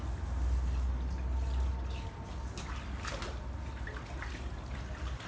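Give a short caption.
Water running from a garden hose onto the floor of an empty frame swimming pool, a steady trickling and splashing over a low rumble.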